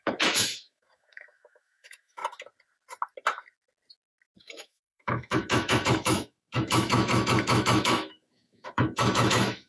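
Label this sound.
toy truck body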